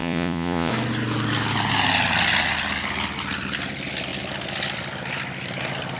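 Radial-engined propeller warbird making a low, fast pass. The engine drone drops in pitch as the plane goes by, about a half to one and a half seconds in, then carries on a little quieter as it flies off.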